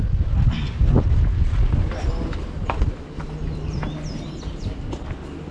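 Irregular footsteps on a hard floor as people walk out through a doorway, with group voices in the background. The steps and noise grow quieter after about three seconds.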